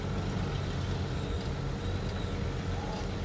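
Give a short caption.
Caterpillar 320C hydraulic excavator's diesel engine running steadily while it digs, with a few sharp clanks from the bucket and arm.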